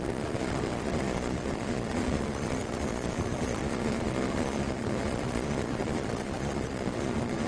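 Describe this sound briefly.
Steady, dense rushing noise with a constant hum from a Suzuki Burgman 400 scooter's engine, tyres and wind at motorway speed, sped up sixteen times.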